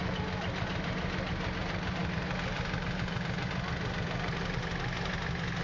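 Vintage tractor engines running steadily as the tractors drive slowly past, an even low engine note.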